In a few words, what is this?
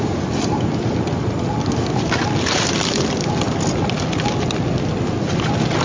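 leaf rustle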